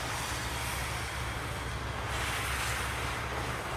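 Steady ice-rink background noise: a low hum under an even hiss, which swells slightly a little over halfway through.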